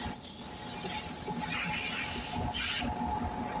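Hands rubbing and brushing over the metal end shield of a three-phase induction motor: a short scratchy rub right at the start, then a longer one from about one and a half to three seconds in, over a faint steady hum.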